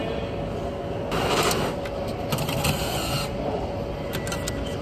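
ATM's banknote mechanism counting and dispensing cash: a whirring rush of about two seconds, then a few sharp clicks, over a faint steady hum.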